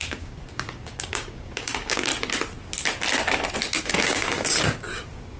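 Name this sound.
plastic bag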